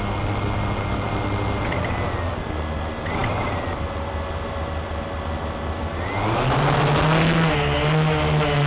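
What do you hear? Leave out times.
Blade 350 QX quadcopter's four brushless motors and propellers buzzing steadily in flight.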